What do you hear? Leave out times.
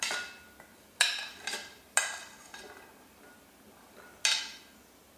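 A metal spoon scraping and clinking against a plate while chopped fruit is pushed off it and drops into a glass bowl.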